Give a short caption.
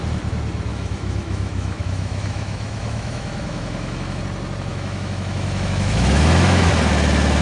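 Car engine running as the car drives through city streets, its pitch shifting up and down.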